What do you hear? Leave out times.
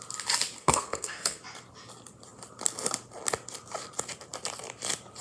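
A homemade pop-it made of paper covered in wide tape crinkling and crackling as it is handled, in irregular crackles.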